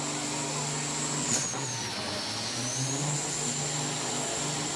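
Western Star semi-truck's diesel engine held at high revs during a burnout, running steadily with a high wavering whine over it. Two sharp bangs cut through, about one and a half seconds in and again at the end.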